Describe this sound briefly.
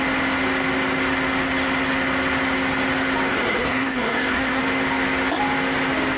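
Steady room noise: a constant low electrical hum over an even hiss, with no distinct handling sounds standing out.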